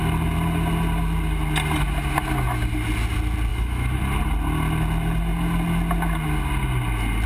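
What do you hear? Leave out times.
ATV engine running as the quad rides a rough, muddy trail, its pitch rising and falling with the throttle.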